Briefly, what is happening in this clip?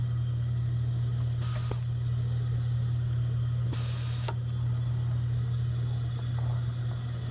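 Vibratory bowl screw feeder running with a steady low hum.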